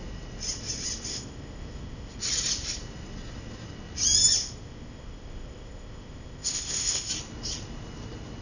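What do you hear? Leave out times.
Hobby servo motors in a metal humanoid robot's arms whining as the arms move to new positions.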